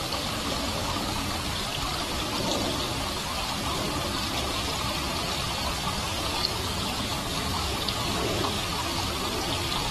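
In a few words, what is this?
insects, creek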